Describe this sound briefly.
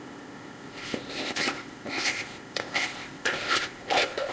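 Quick, repeated scraping strokes against a mixing bowl as the last of the thick pie filling is worked out of it and into the crust.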